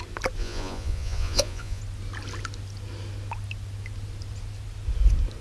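Water dripping and lightly splashing as a small dug-up find and a digging tool are lifted out of shallow lake water, with scattered small clicks. A brief low rumble comes about four and a half seconds in.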